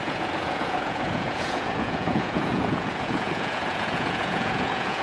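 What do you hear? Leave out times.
Road traffic noise from vehicles on a wide city avenue, a steady hiss of passing cars and trucks.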